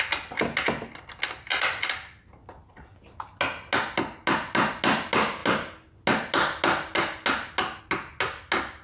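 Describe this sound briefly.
Hammer tapping a screw held in a 7 mm socket through the engine-warmed plastic intake manifold, punching the port for a boost tap. A few scattered taps come first.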